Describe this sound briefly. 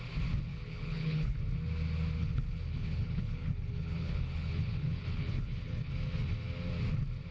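Racing powerboat running flat out at sea, its engine noise mixed with heavy wind buffeting on a deck-mounted microphone.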